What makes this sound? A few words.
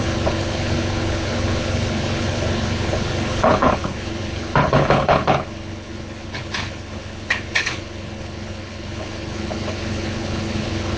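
frying pan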